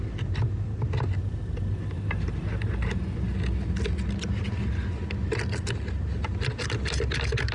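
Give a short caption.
Hand tool and gloved hands prying and scraping at the mini excavator's final drive cover plate and the frozen mud packed into it.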